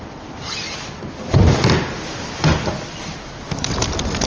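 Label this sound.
thump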